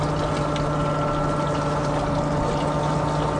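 A small motor humming steadily at one unchanging pitch, over a wash of water noise.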